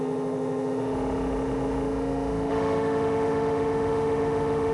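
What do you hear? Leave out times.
2006 Honda VFR800 Interceptor's V4 engine running through a Two Brothers Racing aftermarket exhaust. Its pitch creeps slowly upward.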